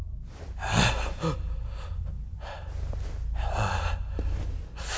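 A woman's gasping, shaky breaths, about half a dozen short ones in a row, as of a character catching her breath after a fall, over a steady low hum.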